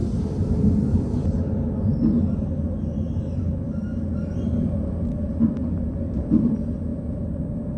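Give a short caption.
MRT train running, heard from inside the carriage: a steady rumble of wheels on the track with a faint motor whine and a few clicks.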